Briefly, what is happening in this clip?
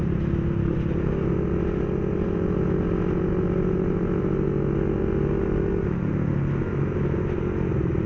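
Motorcycle engine running at a steady road speed.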